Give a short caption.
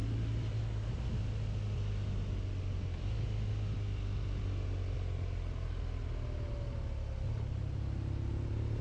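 A 2011 BMW R1200GS Adventure's boxer-twin engine running steadily at road speed.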